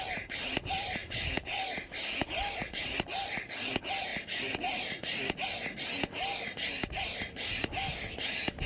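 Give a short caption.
Manual dual-action hand pump inflating an air tent's air beam.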